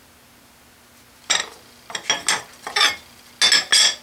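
A quick run of about eight light metallic clinks and taps, starting about a third of the way in: metal tools and parts being handled against aluminum stock clamped in a bench vise.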